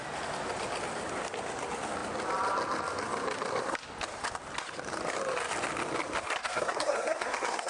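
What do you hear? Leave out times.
Skateboard wheels rolling over a concrete sidewalk in a steady, continuous rumble, with a few sharp clacks of the board.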